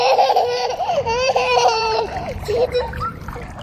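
A toddler's high voice singing wordlessly in long, wavering notes for about two seconds, then a few shorter sounds, with light splashing as her hands move through the pool water.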